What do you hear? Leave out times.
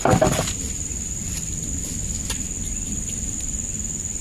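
Insects droning steadily at a high pitch.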